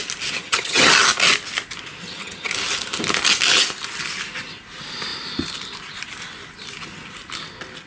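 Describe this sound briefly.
Sheets of painted paper and tissue paper rustling and crinkling in irregular bursts as they are handled and pressed down onto a glued board.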